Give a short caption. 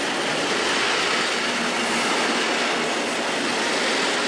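Freight train of Ecco-Box container wagons rolling past close by: a steady, loud rumble and clatter of steel wheels on the rails.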